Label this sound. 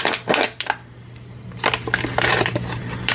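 plastic wrapper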